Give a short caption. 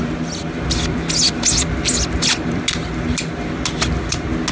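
Sharp metallic clicks and clinks of pliers and a spring hose clamp worked on a car's thermostat housing and coolant hose, in two busy clusters with a few single clicks between. A steady low hum continues underneath.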